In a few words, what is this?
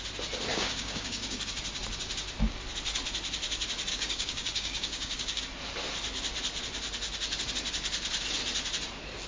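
head massage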